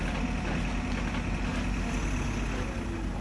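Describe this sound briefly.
Backhoe loader's diesel engine running steadily as the machine lifts a bucketful of mud dredged from a drainage canal.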